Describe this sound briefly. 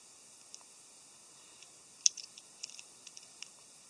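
Small plastic model-kit parts clicking and ticking as they are handled and pressed together by hand.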